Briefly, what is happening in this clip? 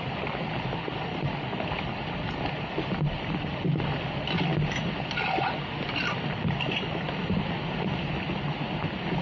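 Rain and floodwater running over a storm-drain grate.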